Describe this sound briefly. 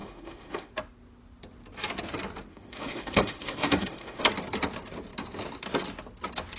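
Hands working the plastic wire retainer and wiring harness of a car headlight.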